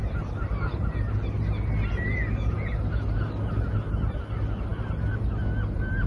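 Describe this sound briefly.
Birds calling over and over with short, high calls, over a steady low rumble.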